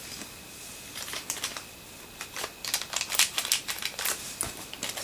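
A small packaging wrapper crinkling as it is handled and opened, quiet at first and then a run of dense crackly rustles through the second half.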